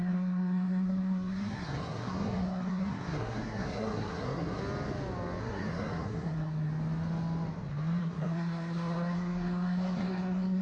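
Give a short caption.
Snowmobile engine running under throttle through deep powder, a steady drone whose pitch wavers, dipping briefly a few times as the throttle eases and comes back on.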